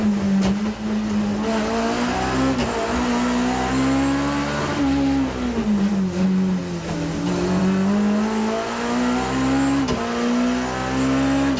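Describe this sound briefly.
BMW E30 M3's four-cylinder engine heard from inside the cabin at high revs under full throttle. Its pitch climbs through the gears and falls back on each shift or lift.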